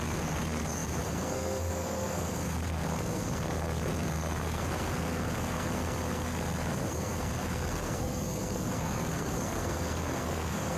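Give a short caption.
Align T-Rex 500 electric RC helicopter heard through its onboard camera in fast forward flight: a steady rotor and motor sound with a high whine, over heavy wind rush on the microphone.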